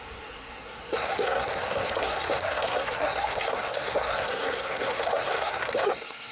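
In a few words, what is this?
stream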